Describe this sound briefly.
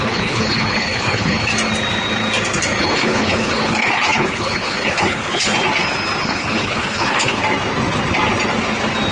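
Forklift engine running as it drives, with rattling and knocking from the mast and lift chains now and then, and short high beeps heard at times.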